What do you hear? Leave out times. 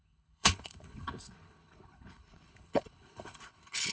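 Compound bow fired at a turkey from a ground blind.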